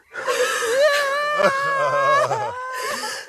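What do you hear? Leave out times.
A group of men and women crying together: overlapping sobs, whimpers and wavering wails, broken by gasping, wheezy breaths.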